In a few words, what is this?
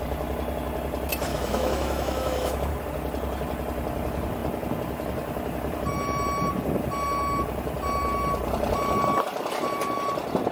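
backup alarm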